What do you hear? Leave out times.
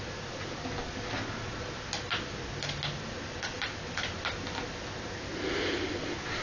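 Irregular light clicks and taps, singly or in quick pairs and small clusters, over a faint steady hum.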